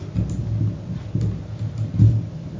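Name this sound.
tripod head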